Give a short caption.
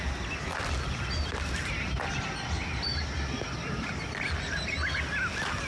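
Birds chirping and chattering.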